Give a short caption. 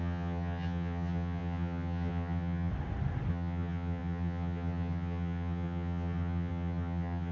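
Steady low rumble of a car in motion heard inside the cabin, road and engine noise at an even level throughout, with a faint steady hum above it.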